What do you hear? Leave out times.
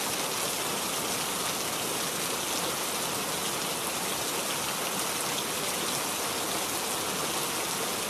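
Steady rain: an even hiss of many falling drops, with fine ticks of single drops, holding the same level throughout.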